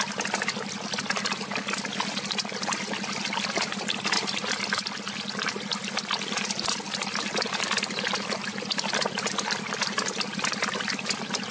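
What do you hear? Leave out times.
Many small snakeheads splashing at the water surface as they feed: a dense, continuous crackle of small splashes, with a steady low hum underneath.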